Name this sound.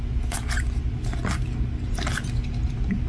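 trading cards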